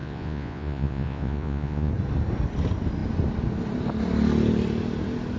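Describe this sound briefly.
Wind rushing over the microphone and a motorcycle engine running while riding.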